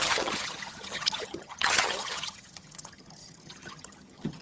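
A hooked fish splashing and thrashing at the water's surface, with two loud splashes: one at the start and one about one and a half seconds in.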